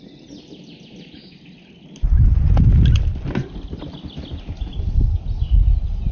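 Mountain bike riding past close to the ground, tyres rolling over grass and bumpy ground with rattles and clicks from the bike. It comes in suddenly about two seconds in, is loudest soon after, then drops back as the bike rides away. Before the bike arrives, birds chirp faintly.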